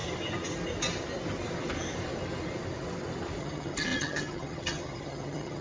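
Stainless steel steamer lid set down on the steamer pot: a quick cluster of metal clinks about three and a half seconds in and one more clink a second later, over a steady low background noise. A light click comes about half a second in.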